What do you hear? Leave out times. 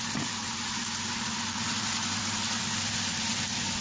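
Fan-assisted electric oven running with a steady hum, its fan whirring.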